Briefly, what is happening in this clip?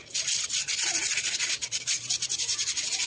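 Hand sanding of a driftwood table base.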